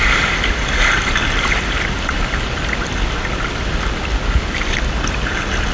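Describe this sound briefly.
Steady rush of fast, muddy creek water around a moving kayak.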